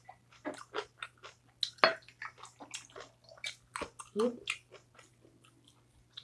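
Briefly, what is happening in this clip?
Close-miked chewing of a mouthful of food: an uneven run of wet smacks, clicks and crunches. A steady low hum runs underneath.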